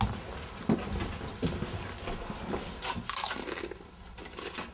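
A few scattered knocks and thumps, the loudest just after the start, over low rustling and shuffling.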